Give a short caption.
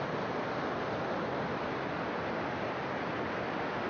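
Loud, steady rush of white water pouring through an open hydroelectric dam spillway during a spring flood release.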